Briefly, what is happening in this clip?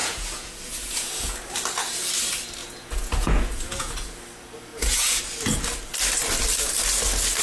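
Foil trading-card packs being handled: pulled one by one from a hobby box and set down in stacks, giving irregular crinkles, taps and clicks.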